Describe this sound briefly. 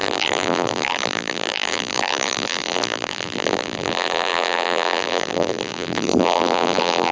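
Ice skates scraping and gliding over natural lake ice, with a dense run of irregular crackling clicks.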